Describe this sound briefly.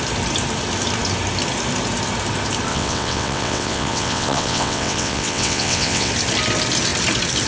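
Crab paste patties frying in oil in a pan, a steady sizzle with a few faint ticks.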